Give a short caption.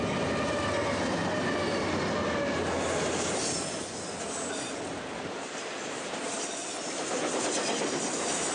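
A locomotive horn sounds.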